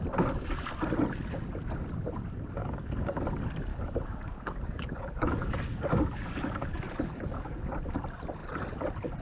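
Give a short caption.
Water rushing and splashing along a kayak's hull through a riffle, with irregular splashy paddle strokes.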